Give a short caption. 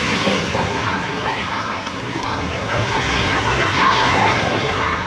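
Voices talking in the background, not clearly made out, over a steady outdoor hum.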